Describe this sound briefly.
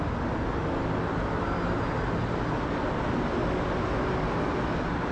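Boeing 787-9 jet airliner passing overhead.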